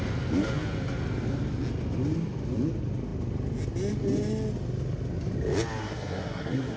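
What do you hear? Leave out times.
Many off-road dirt bikes running together at a race start line, idling with repeated rising revs from different bikes.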